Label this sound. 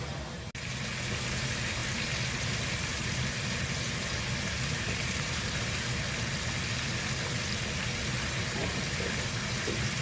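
frying pan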